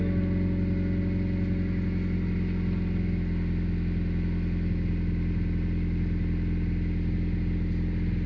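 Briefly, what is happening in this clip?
Honda Civic EK3's 1.5-litre VTEC four-cylinder engine starting, heard at an aftermarket exhaust tip.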